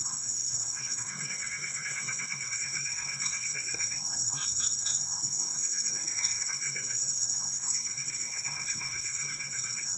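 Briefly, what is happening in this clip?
Insects calling in the grass: a steady high-pitched drone.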